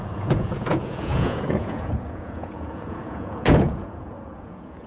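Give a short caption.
Simca Chambord's side-valve V8 running at a standstill, heard from inside the cabin.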